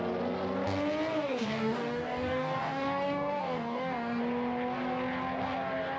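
Tuned BMW 135i's turbocharged straight-six accelerating hard down a drag strip, its pitch climbing and then falling back several times as the automatic gearbox shifts up. The transmission is slipping under the power, as the spectator hears it.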